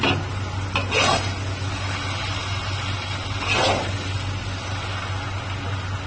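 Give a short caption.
A metal spatula stirring and scraping fried rice vermicelli in a wok, in a handful of separate strokes over a low sizzle.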